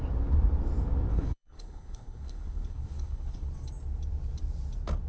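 Road and running noise inside the cabin of a moving Honda CR-V Turbo: a steady low rumble, cut off by a brief dropout about one and a half seconds in before it carries on.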